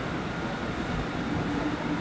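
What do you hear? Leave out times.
MTR C-Train electric multiple unit pulling away from a station and accelerating.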